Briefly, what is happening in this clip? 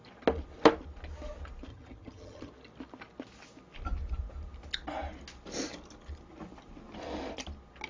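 A person eating spicy instant ramen noodles close to the microphone: intermittent slurping and chewing, with a few sharp clicks scattered through.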